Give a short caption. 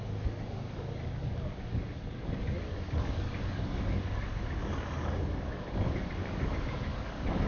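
Street traffic.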